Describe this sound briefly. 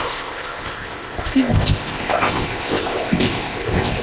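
Water running and dripping in a limestone cave: a steady trickling hiss with scattered sharp drips or splashes.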